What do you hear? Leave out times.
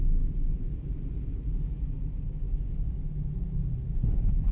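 Loud, steady rumble inside a moving car on a rain-soaked road: engine and tyre noise mixed with rain hitting the car.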